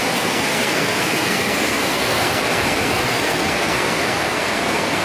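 Running water of a shallow rocky stream: a steady, even rushing hiss.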